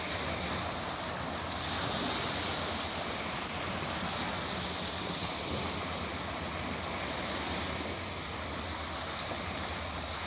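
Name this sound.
waves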